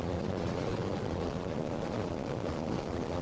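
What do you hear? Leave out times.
Steady, loud rush of wind buffeting the microphone as the hang glider flies through the air.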